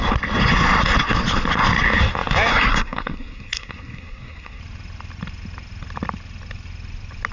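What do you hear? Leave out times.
Polaris RZR side-by-side engine revving hard in surges as the vehicle labours up a muddy riverbank out of the water.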